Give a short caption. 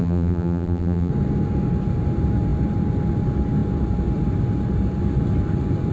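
Cabin noise inside an Embraer E195 climbing after takeoff: the steady low rumble of its GE CF34-10E turbofans and the airflow, with a thin steady whine running through it.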